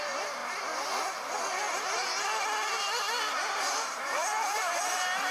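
Several radio-controlled off-road racing buggies' small engines whining together, each rising and falling in pitch as they rev, brake and accelerate around the track. The mix gets a little louder in the middle.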